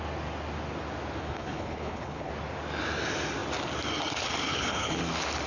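Footsteps rustling and crunching through dry leaf litter on a forest floor. They start about halfway in after a quiet stretch, with a few sharper crackles near the end.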